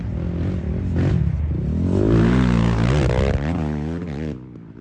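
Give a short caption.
Racing quad (ATV) engines revving hard as riders pass one after another on a dirt track, the engine note rising and falling as the throttle opens and closes.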